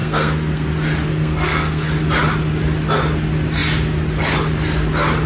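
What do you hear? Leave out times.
Man breathing hard under sustained effort, short sharp breaths through nose and mouth in quick, regular succession, while snatching a 20 kg kettlebell deep into a ten-minute set. A steady low hum runs underneath.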